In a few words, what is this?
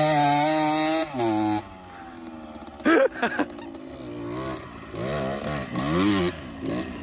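dirt bike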